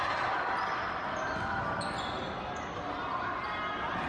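Indoor basketball game sounds in a gym: a basketball bouncing on the hardwood court amid the voices of players and spectators.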